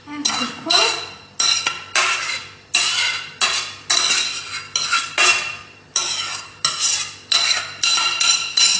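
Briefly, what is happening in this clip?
A metal spoon scraping and tapping inside a stainless steel pan, scooping thick porridge out into glasses.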